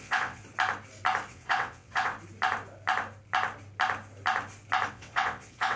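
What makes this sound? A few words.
ping pong ball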